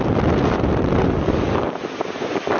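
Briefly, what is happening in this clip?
Strong wind buffeting the microphone over a whitecapped lake with waves breaking at the shore.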